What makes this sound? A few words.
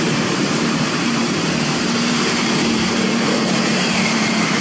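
traffic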